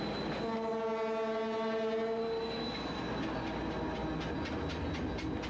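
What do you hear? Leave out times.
A freight train passing close, a steady rumble throughout.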